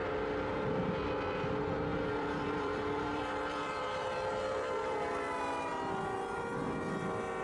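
Freight locomotive air horn blowing a sustained chord for a grade crossing, its pitch dropping as the locomotive passes about five and a half seconds in, followed by the noise of autorack cars rolling by.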